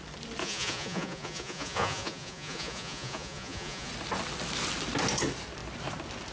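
Clear plastic dry-cleaning bags over hanging clothes rustling and crinkling as garments are handled on a closet rail, with scattered light clicks and one sharp knock about four and a half seconds in.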